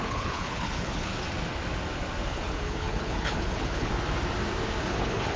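Steady outdoor background noise, a low rumble with hiss like distant road traffic, with one short click about three seconds in.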